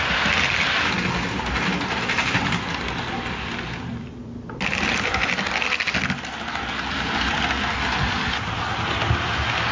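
HO scale model trains rolling on sectional track: a steady rattle of small metal wheels with rapid clicking over the rail joints. It drops out briefly about halfway through.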